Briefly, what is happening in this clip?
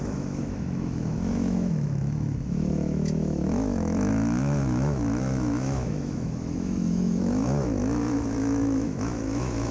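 Dirt bike engine running under constantly changing throttle, its pitch rising and falling over and over as the rider accelerates and eases off, heard from on the bike.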